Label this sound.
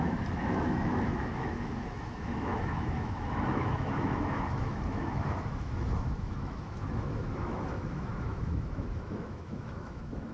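wind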